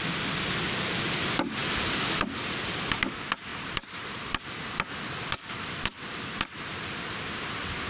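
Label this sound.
knocks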